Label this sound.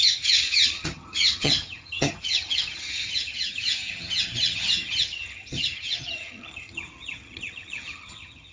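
birds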